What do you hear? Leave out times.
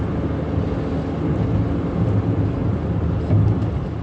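Steady engine and road noise inside a Ford Fiesta's cabin while driving.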